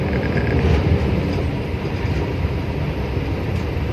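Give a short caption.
Truck engine and tyre rumble heard from inside the cab while driving along the road: a steady, loud low rumble with a fine rattling flutter.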